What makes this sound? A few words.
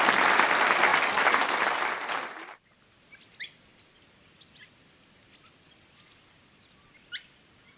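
applause, bird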